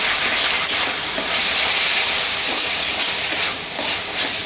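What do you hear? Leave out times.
Masala paste with tomato sauce, chilli sauce and vinegar sizzling in hot oil in a steel kadhai, while a steel spoon stirs it and scrapes and clicks against the pan.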